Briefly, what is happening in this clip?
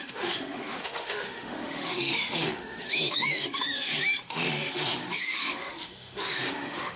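Piglets grunting and squealing while they jostle at their feed.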